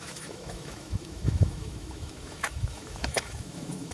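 A horse cantering on a sand arena, heard as a few soft, low hoof thuds, with two sharp clicks near the end.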